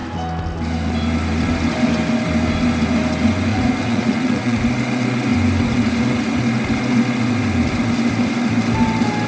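Metal lathe turning a steel bar, the cutting tool taking a cut with a steady hum and an even cutting hiss that becomes louder about a second in.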